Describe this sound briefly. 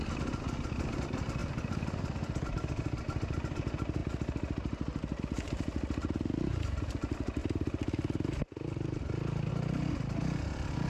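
Dirt bike engine running under riding load, its pitch rising and falling as the throttle is worked.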